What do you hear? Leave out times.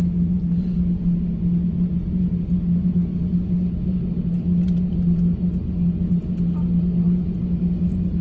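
Cabin noise inside an Airbus A350-1000 taxiing, with its Rolls-Royce Trent XWB engines at taxi power.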